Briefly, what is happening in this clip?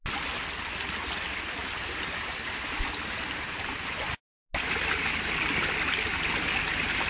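Steady rushing noise like running water.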